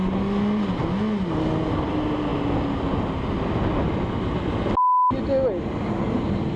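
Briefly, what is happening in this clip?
Sports motorcycle engine heard through a helmet camera.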